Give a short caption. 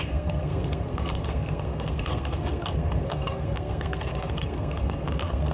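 Pet rabbits munching dry oat hay and dried flowers: a run of quick, irregular crisp clicks and crunches, thicker in places.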